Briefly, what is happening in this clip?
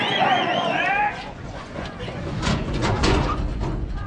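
Several men shouting loudly together around a horse-racing starting gate, with high warbling whistles, beginning with a sharp bang.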